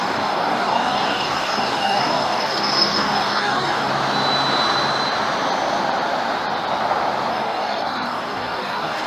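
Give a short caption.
Steady hiss of road traffic on a city street, with a few short high-pitched squeaks over it.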